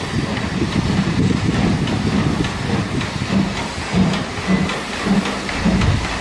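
A steam locomotive pulls a train out of the station, hissing steam. About halfway through its exhaust chuffs settle into a slow, even beat of a little under two a second.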